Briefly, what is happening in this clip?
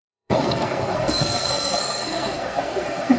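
Scuba diver breathing through a regulator underwater.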